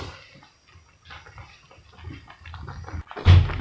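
Wooden spatula stirring bread slices in boiling milk in a steel pot: faint scrapes, clicks and bubbling. About three seconds in comes a sudden loud thump.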